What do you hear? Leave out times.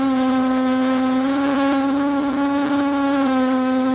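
Motor and propeller of a radio-controlled warbird model, heard from a camera mounted on the plane, droning steadily with a pitch that rises and falls with the throttle.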